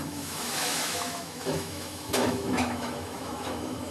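Stannah hydraulic lift car: a short click as a floor button is pressed, then a little over two seconds in a single sharp mechanical clunk, the loudest sound, over a steady low hum as the lift gets under way upward.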